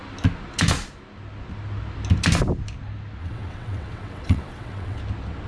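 Bostitch pneumatic nail gun firing nails into wooden planter boards: a few sharp pops, the loudest about a second in and a cluster around two and a half seconds in, with lighter clicks between. A low hum runs under the middle of it.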